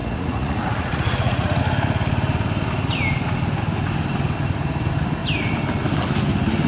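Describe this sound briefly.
Outdoor ambience.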